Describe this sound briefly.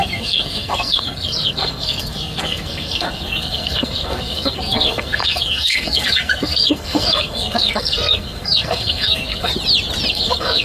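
Chickens at feed: a constant chorus of chicks peeping in quick, high, downward chirps, with hens clucking lower now and then and occasional sharp taps.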